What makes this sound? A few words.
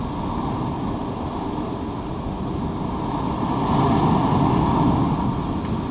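ambient noise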